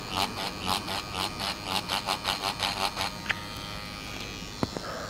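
Tattoo machine buzzing faintly during greywash shading, pulsing about four times a second as the needle is swept in short pendulum strokes; the pulsing stops about three and a half seconds in, leaving a steadier hum with a couple of small clicks.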